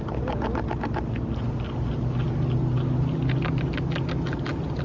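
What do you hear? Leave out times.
North American beaver chewing plant food close up: rapid, irregular crunching clicks, over a steady low hum.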